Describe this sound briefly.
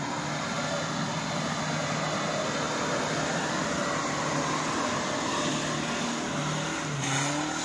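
Off-road 4x4 engines revving up and down again and again as the trucks force through mud and snow with wheels spinning.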